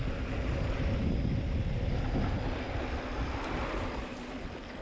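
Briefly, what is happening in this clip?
Wind rushing over the microphone of a chest-mounted camera while riding a mountain bike down a dry dirt singletrack, with the tyres rolling over dirt and gravel and the bike rattling.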